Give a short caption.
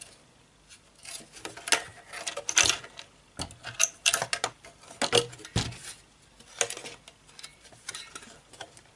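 Irregular clicks, taps and scrapes of a computer motherboard being handled, turned over and set down on a workbench.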